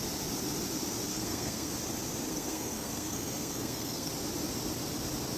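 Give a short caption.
Steady hum and hiss of dental-clinic equipment.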